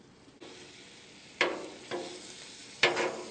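Pulled pork sizzling on a hot Blackstone steel griddle, getting louder about half a second in, with two sharp metal clanks of tongs against the griddle about a second and a half apart, each ringing briefly.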